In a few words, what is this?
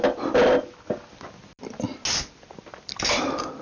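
pouring cola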